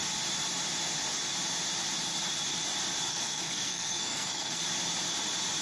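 Sawmill band saw running steadily and loudly, with a constant hiss and a steady high whine over a low machine hum.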